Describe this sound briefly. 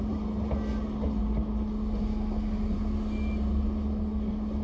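Double-decker bus running, heard from inside the cabin.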